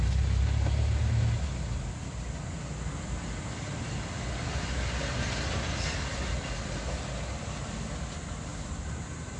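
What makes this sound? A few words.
rumble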